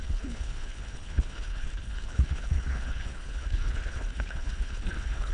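Shallow pond water sloshing softly around hands holding a fish under the surface, with faint small splashes and a steady low wind rumble on the microphone.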